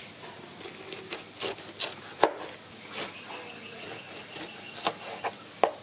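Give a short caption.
A large kitchen knife slicing the rind off a whole pineapple on a wooden cutting board.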